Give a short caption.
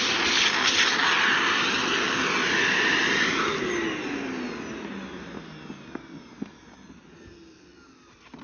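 Hoover WindTunnel bagless canister vacuum running with a steady rush of air.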